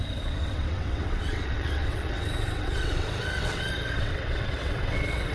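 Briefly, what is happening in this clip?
Scania diesel engine of a log-hauling tractor running with a low, steady rumble as it crawls along.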